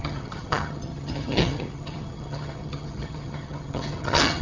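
A few knocks and clunks of a wine bottle being laid in a small refrigerator and the fridge door being handled. The loudest knock comes near the end.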